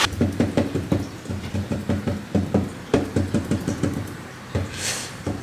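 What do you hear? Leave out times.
A zip-top plastic bag of crushed Oreo crumbs and melted butter crinkling loudly as it is squeezed and kneaded by hand to mix them.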